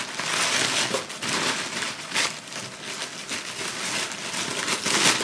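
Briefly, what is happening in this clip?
Gift wrapping paper and red crinkly paper being handled and torn open by hand.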